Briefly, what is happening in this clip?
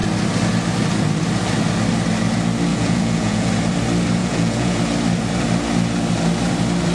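Turbocharged four-cylinder rally car engines revving up and down as the cars pull slowly past.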